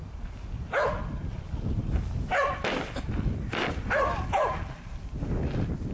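Small dog barking: about six short, sharp barks, one about a second in, then pairs and a quick run of three over the next few seconds.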